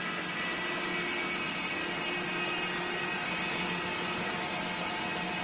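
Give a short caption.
Large circle sawmill blade sawing boards from a log, a loud continuous whine and rasp of the blade in the wood.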